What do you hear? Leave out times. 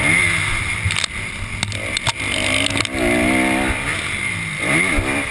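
Motocross bike engine heard from onboard, revving up and falling back again and again as the rider accelerates, shifts and rolls off for turns, over a steady rush of wind.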